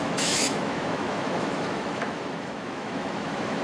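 3M Super 77 spray adhesive hissing from its aerosol can: one burst ends right at the start and a second short burst comes about half a second in. After it there is only a steady low background hiss.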